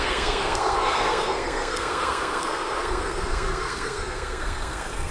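The twin jet turbines of a large RC Messerschmitt Me 262 model running in flight: a steady rushing whine that sweeps down in pitch in the first couple of seconds as the model passes, with a thin high whistle near the end.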